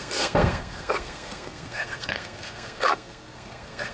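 Kitchen knife and utensils knocking on a cutting board: a few scattered taps, with a heavier thump about half a second in and a sharp knock about three seconds in.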